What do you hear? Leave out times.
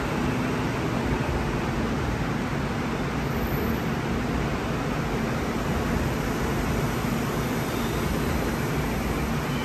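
Steady rushing noise with a low hum from a Seoul Subway Line 4 electric train at the platform, holding level without rising or falling.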